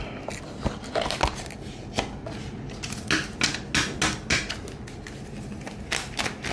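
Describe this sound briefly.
Paper banknotes, a stack of twenty-dollar bills, being handled and counted out by hand: crisp, irregular snaps and rustles as bills are peeled off and the stack is fanned.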